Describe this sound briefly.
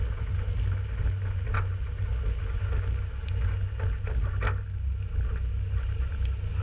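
Ford 7000 tractor's four-cylinder diesel engine running under way while towing an empty trailer, a heavy steady low rumble, with irregular sharp knocks and rattles scattered through it.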